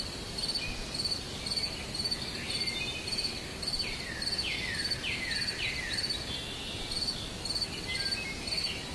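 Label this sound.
cricket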